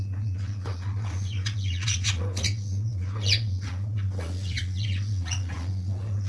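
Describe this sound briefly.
Budgerigars chirping in an aviary.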